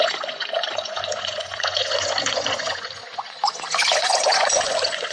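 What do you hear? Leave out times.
Water running steadily from the spout of a stone spring.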